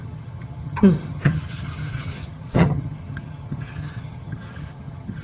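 Dry-erase marker drawing on a whiteboard: soft, faint rubbing strokes as the lines of a square are drawn, with a couple of dull knocks in the middle.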